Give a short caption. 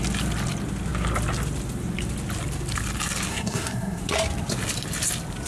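Chickens clucking now and then.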